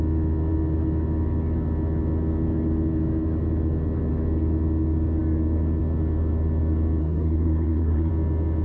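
Cabin noise of a Boeing 737-700 climbing out after takeoff, its CFM56-7B turbofan engines at climb thrust. A loud, steady low rumble carries a constant hum and a few steady whining tones, heard from inside the cabin beside the engine.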